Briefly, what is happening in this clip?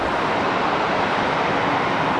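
Steady airport apron noise: a continuous rushing roar of jet engines and aircraft running at a distance.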